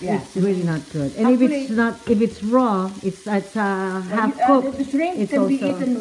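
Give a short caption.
Large shrimp sizzling in hot vegetable oil in a frying pan, with a woman talking continuously over it.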